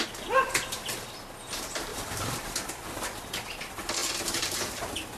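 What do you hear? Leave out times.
Small birds fluttering their wings as they land on and leave a wooden feeder, with light taps and scrapes on the wood.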